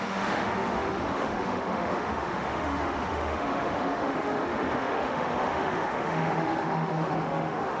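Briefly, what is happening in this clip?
Heavy toll-road traffic going past: a steady noise of tyres and engines from cars and trucks, with a low engine drone from the passing trucks.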